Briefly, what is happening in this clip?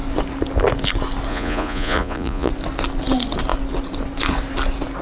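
Biting into and chewing a cream puff: a run of irregular crisp crackles and clicks from the shell, over a steady low hum.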